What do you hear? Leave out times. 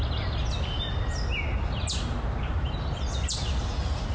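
Many birds chirping and calling in quick short notes over a steady low rumble.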